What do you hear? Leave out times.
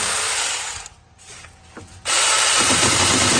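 Tomyvic 6-inch 21-volt cordless mini chainsaw cutting through a thin tree branch.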